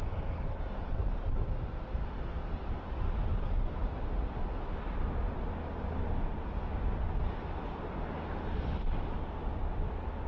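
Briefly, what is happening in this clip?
Airbus A321neo's two CFM LEAP-1A turbofans running at low power as the jet rolls out along the runway after landing.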